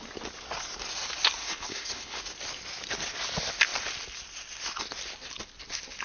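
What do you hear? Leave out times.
Close-miked eating: a run of crunchy bites and chewing, many short crisp clicks.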